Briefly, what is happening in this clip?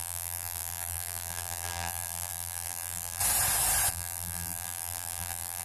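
Small compressed-air paint spray gun on a coiled air hose hissing steadily as it sprays.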